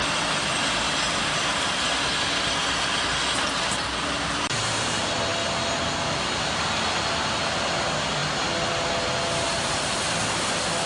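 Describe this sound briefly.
Steady machine-shop din of machine tools running: a dense, even noise with faint tones that come and go.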